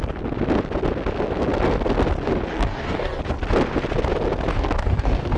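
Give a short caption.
Wind rushing over the microphone of a camera riding on a bicycle descending fast: a loud, steady rush that flickers with small gusts throughout.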